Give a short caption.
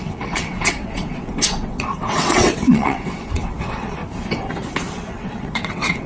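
Close-miked chewing and lip-smacking of a person eating fatty red-braised pork knuckle: irregular wet smacks and clicks, some much louder than others.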